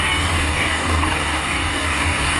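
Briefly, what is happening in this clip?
Motorcycle riding steadily at road speed, with heavy wind rumble on the bike-mounted camera's microphone over the engine and road noise.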